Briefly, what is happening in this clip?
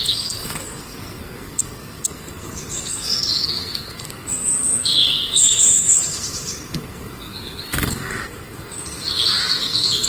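Small birds chirping: many short high calls in irregular bursts, over a faint steady outdoor background.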